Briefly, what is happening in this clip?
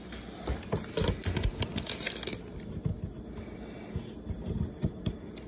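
Baseball trading cards handled on a tabletop.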